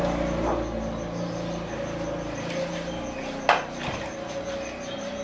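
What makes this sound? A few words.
ladle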